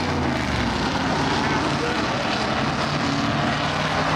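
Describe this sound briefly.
Several Ford Crown Victoria stock cars racing on a dirt oval, their V8 engines revving together. The engine pitches rise and fall as the cars power down the straights, lift for the turns and pass by.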